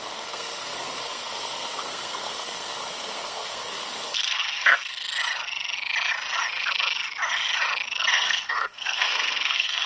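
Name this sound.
frog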